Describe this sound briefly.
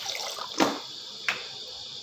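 Pot of water heating on the stove with a steady hiss, broken by a dozen or so sharp plinks and splashes as garlic cloves and peppercorns drop into the water.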